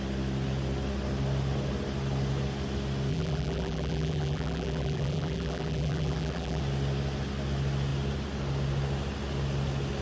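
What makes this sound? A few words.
airboat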